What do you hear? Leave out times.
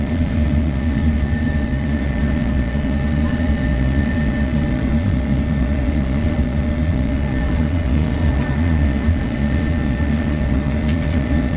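Cabin noise of a Boeing 737-800's CFM56-7B turbofan engines during the climb after takeoff, heard inside the cabin: steady.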